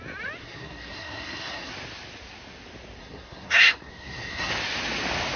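A gull gives one short, loud call about four seconds in, with fainter calls just after the start, over the steady wash of surf on the shore. A wave breaks more loudly from about four and a half seconds on.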